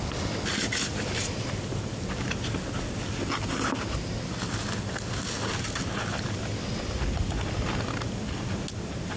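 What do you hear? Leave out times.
Rubber-gloved hands working dry grass and handling small gear: faint scattered rustles and crackles with a few sharp clicks.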